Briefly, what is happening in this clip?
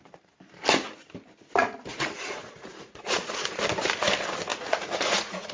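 Cardboard subscription box being opened by hand: flaps pulled open and paper and packaging inside rustled and crinkled.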